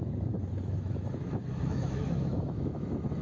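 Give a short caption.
Motorcycle engine running at a steady cruise with wind rushing over the microphone.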